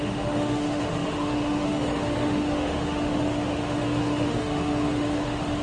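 Steady casino-floor din from the surrounding slot machines: an even wash of noise under a constant low hum.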